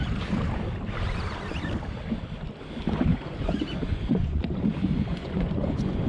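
Wind buffeting the microphone and small waves slapping against the hull of a jetski at sea, with a few sharp knocks partway through.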